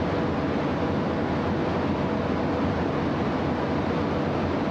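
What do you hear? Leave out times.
Steady in-flight drone of a Pipistrel Virus SW light aircraft, engine and propeller with rushing airflow, unchanging in level and pitch.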